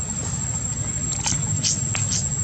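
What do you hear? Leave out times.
Forest ambience: a steady high-pitched insect drone over a low rumble.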